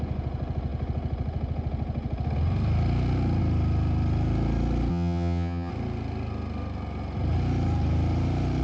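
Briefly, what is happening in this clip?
Yamaha MT-15's single-cylinder engine through its stock exhaust, accelerating through the gears. The pitch climbs repeatedly.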